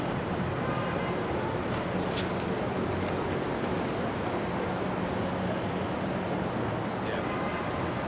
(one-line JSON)
{"title": "Lexington Ave, New York, NY, USA - Midtown Walk", "date": "2022-08-16 13:03:00", "description": "Walking around Lexington Avenue.", "latitude": "40.76", "longitude": "-73.97", "altitude": "19", "timezone": "America/New_York"}